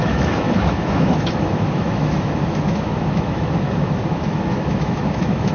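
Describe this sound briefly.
JR Hokkaido 789 series electric express train heard from inside the passenger car while running: a steady rumble of wheels on the rails with faint scattered clicks.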